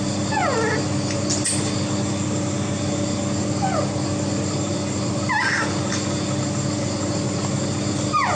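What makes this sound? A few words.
monkey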